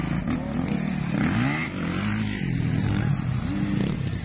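Several motocross dirt bike engines revving hard, their pitch rising and falling over and over as the riders work the throttles over the jumps.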